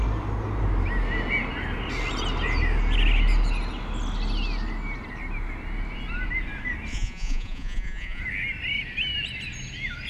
Beselich Niedertiefenbach, early morning bird chorus heard at the open window
(Sony PCM D50
Beselich, Deutschland